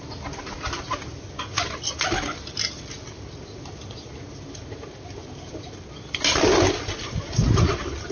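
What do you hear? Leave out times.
Fancy pigeons flapping their wings.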